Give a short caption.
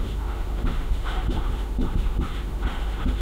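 Marker pen writing on a whiteboard: a run of short, irregular scratchy strokes as letters are formed, over a steady low electrical hum.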